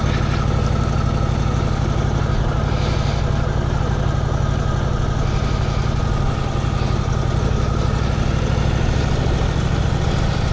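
Indian Chief Vintage's V-twin engine running steadily as the motorcycle is ridden at an even pace, with no revving or gear changes.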